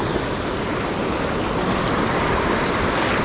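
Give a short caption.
Sea waves breaking and washing over shore rocks.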